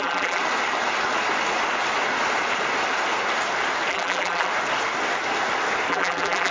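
Large crowd applauding, loud and steady, a dense even clapping.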